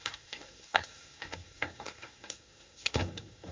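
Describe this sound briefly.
Oil sizzling in a frying pan as mussels, seafood, garlic and chopped tomatoes cook, with scattered sharp clicks and knocks of utensils against the pan.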